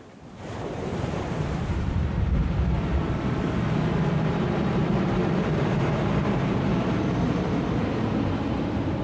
Faro, Portugal - Faro-Plage
Faro - Portugal
Ambiance plage
6 October 2018, 15:30